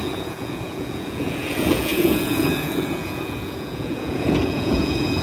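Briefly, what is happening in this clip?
Tram running on its rails: a continuous low rumble.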